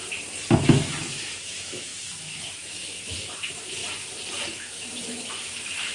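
Kitchen tap running into a stainless steel sink as dishes are rinsed, a steady hiss of water, with one loud thump about half a second in.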